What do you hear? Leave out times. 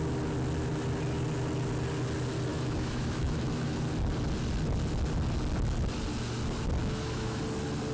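Motorboat running at speed: a steady engine drone under loud rushing water and spray, very loud throughout.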